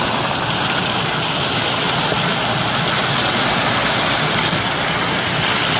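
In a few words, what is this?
traffic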